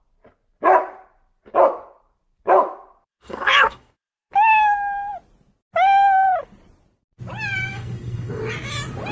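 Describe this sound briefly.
A series of animal calls.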